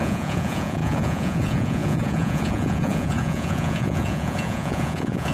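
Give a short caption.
Rice combine harvester's engine running steadily while it unloads paddy through its auger spout into a lorry.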